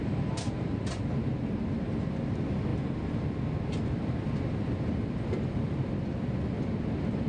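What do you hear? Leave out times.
Steady, loud cabin rumble of a Boeing 787-8 Dreamliner in descent, engine and airflow noise heard from inside the cabin over the wing.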